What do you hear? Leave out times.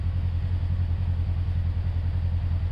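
Polaris General XP4 1000's parallel-twin engine idling steadily while parked.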